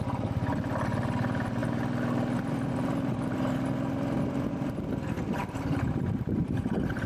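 Motorcycle engine running steadily under way, its firing pulses close up, growing rougher and louder near the end.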